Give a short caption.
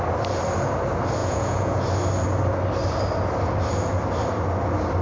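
MTR M-Train electric metro train running between stations, heard from inside the passenger car.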